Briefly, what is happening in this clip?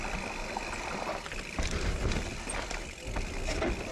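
Kona Process 153 full-suspension mountain bike riding down a dirt singletrack trail: steady tyre noise over the ground, with frequent clicks, knocks and rattles from the bike as it rolls over roots and rocks.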